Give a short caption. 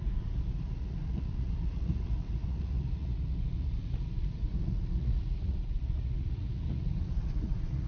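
Steady low rumble of a moving car heard from inside its cabin: engine and road noise while driving.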